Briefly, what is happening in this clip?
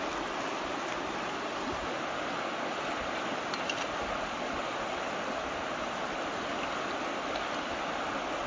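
Steady rush of river water flowing and lapping at a stony bank.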